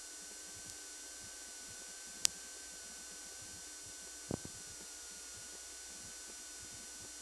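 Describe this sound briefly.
Steady electrical hum with a thin, slightly wavering high whine, broken by a few faint clicks.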